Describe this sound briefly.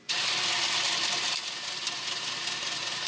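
ATM cash dispenser running as it counts out and pushes out a stack of banknotes.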